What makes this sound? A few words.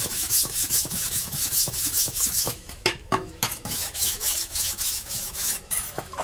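sharpening stone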